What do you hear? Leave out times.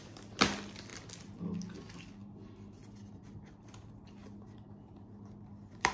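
Clear plastic bag crinkling as it is handled, with sharp taps or knocks.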